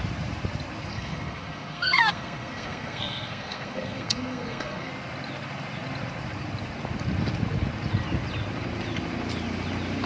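Mostly near silence, broken about two seconds in by one brief, quavering high squeak from a newborn baby macaque feeding on a milk bottle.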